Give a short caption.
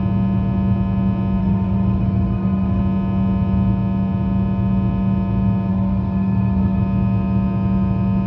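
Rolls-Royce Tay 650-15 turbofan of a Fokker 100 heard from inside the cabin beside the rear-mounted engine: a steady, loud drone with a strong low hum and many steady whining tones above it.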